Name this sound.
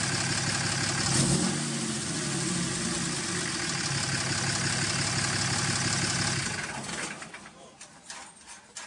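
diesel engine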